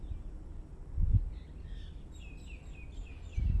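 A bird chirping outdoors: a quick series of short, falling chirps in the second half. Two brief low rumbles on the microphone, one just past a second in and a louder one near the end.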